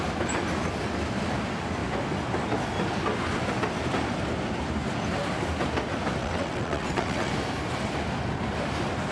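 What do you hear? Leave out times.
Freight train covered hopper cars rolling past, their steel wheels on the rails making a steady, loud rush of noise with scattered clicks.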